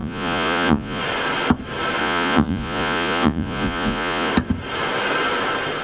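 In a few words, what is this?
hammer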